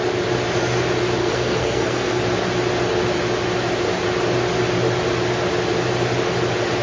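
Steady ventilation hum of a fan running, an even whir with a low steady tone underneath. A faint click comes near the end.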